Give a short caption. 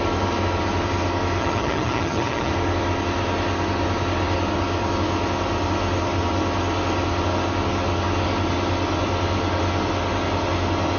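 Vapor blasting: a 3D-printed wet-blasting nozzle sprays a steady hiss of compressed air and water-abrasive slurry onto a metal part, over a steady machine hum.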